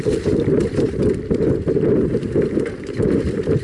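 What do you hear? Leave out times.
Mountain bike descending a rough forest trail: constant heavy wind rumble on the camera microphone, with frequent clattering knocks as the bike rattles over roots and bumps.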